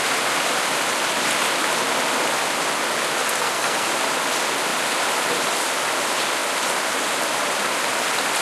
Heavy rain outside my balcony
stormy, nature, heavy